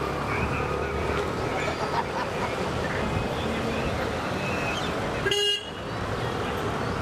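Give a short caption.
Busy street noise: many people talking over running traffic.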